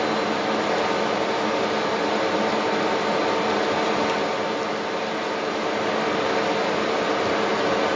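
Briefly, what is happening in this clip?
Vacuum cleaner running steadily with a constant motor whine, dipping slightly in level a couple of times.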